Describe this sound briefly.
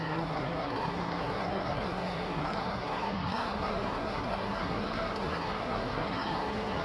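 Engine of a moving vehicle running steadily under loud rushing road and wind noise in traffic.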